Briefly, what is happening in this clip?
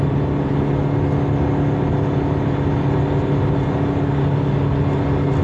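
Saipa Quick's engine heard from inside the cabin under full acceleration from a standstill in sport mode, on a 0–100 km/h run.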